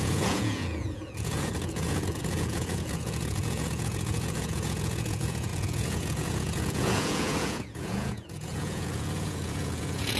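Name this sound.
car engine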